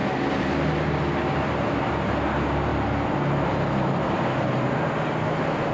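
Steady hum of highway traffic, a continuous wash of road noise with the low drone of passing vehicles.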